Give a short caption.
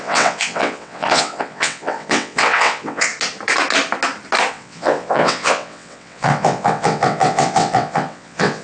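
Month-old bully-breed puppies scampering and scuffling on crinkly puppy pads: dense, irregular runs of quick taps and scratches from paws and claws, with short lulls.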